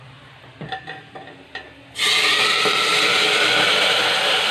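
A tadka of hot oil and fenugreek seeds poured from an iron tawa into a pot of mutton liver curry. After a couple of light knocks from the pan, a loud sizzle starts suddenly about one and a half seconds in and carries on, slowly easing.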